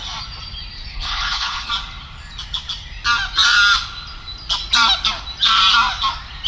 04:50 Berlin, Buch, Mittelbruch / Torfstich 1 - pond, wetland ambience
Deutschland, 16 May